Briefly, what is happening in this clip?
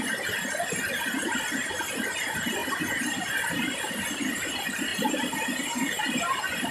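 Rushing water of a river cascading over rocky ledges, a steady noisy wash, with a steady high-pitched whine held over it.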